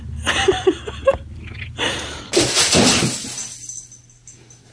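A few short pitched sounds and clicks over a low hum, then, about two and a half seconds in, a kitten scratching in granular cat litter: a gritty rustling scrape lasting about a second before it goes quiet.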